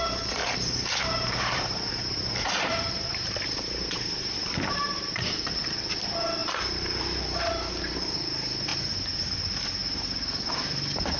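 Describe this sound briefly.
A steady high-pitched trill of insects.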